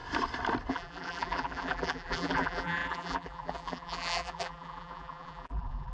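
Wood and brush cracking and scraping in a quick, irregular run of snaps and crackles. It stops abruptly about five seconds in, and a low rumble takes over.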